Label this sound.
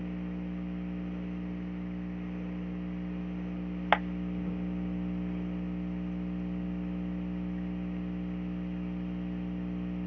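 mouse click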